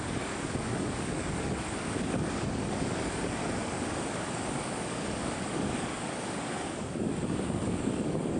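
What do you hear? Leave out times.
Ocean surf washing up a sandy beach, a steady rush, with wind buffeting the microphone.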